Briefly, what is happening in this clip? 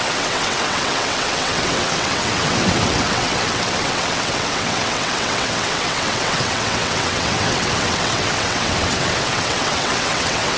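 Steady rain falling, an even hiss.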